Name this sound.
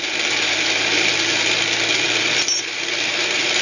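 model loom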